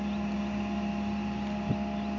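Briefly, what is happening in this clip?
Komatsu PC160LC excavator's diesel engine running at a steady pitch while the boom and bucket work, with a few light knocks along the way.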